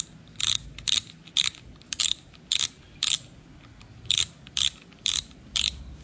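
Front drag knob of a Shimano Sienna 2500 FE spinning reel clicking as it is unscrewed by hand to take off the spool, its drag clicker ticking about twice a second. The clicks pause briefly near the middle and then resume for four more.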